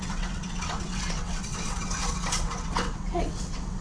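Scattered small clicks and clacks of metal and plastic as a stubborn CPU heatsink is worked loose from inside a desktop computer case, over a steady low hum.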